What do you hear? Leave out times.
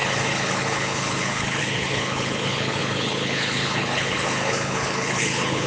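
A motor running steadily: a constant low drone with a hiss over it.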